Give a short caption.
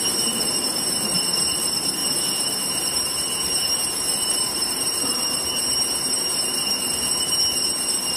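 An altar bell rings continuously at the elevation of the chalice during the consecration.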